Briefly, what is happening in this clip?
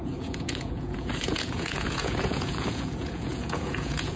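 Dyed gym chalk chunks crushed and crumbled by hand into powder: dry, irregular crunching and crackling.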